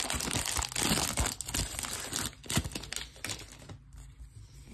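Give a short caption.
Foil wrapper of a trading-card pack being torn open and crinkled in the hands, in two spells.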